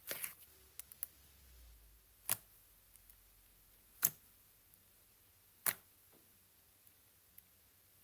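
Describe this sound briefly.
Crunchy slime squeezed in the hands with a run of small crackles.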